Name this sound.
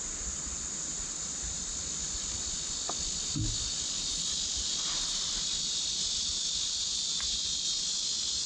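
insect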